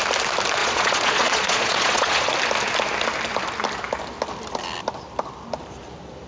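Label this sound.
audience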